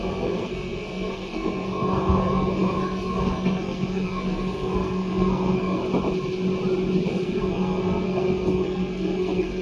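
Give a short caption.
JR Kyushu 811 series electric train running at a steady speed. The external-fan traction motors give a steady-pitched hum over the continuous rumble of wheels on the rails.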